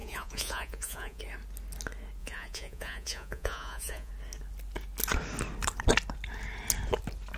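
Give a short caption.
Close-miked mouth sounds of licking and sucking a hard candy cane: irregular wet smacks and sharp clicks of lips and tongue on the candy.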